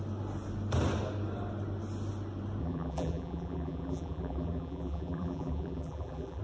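Steady low hum of commercial kitchen equipment, with one sharp, loud knock about half a second in and a lighter click a couple of seconds later.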